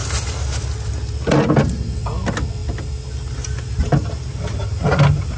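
A steady low hum with several short, sharp knocks over it, the loudest a close pair about one and a half seconds in.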